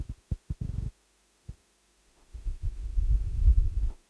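Deep, dull rumbling and thumping of clothing rubbing against a clip-on microphone while an arm works along the model: a few short thumps in the first second, then a longer rumble near the end.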